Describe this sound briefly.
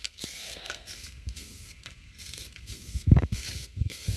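Aerosol spray can of rust-protection primer hissing in a series of short bursts as a first coat is dusted onto a steel wheel.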